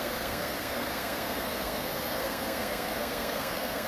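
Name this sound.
river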